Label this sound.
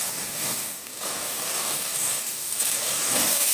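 straw rustling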